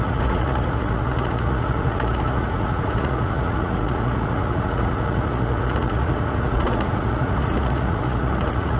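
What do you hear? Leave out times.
Steady drone of a semi-truck's engine and road noise heard inside the cab at highway speed, with scattered light clicks and rattles.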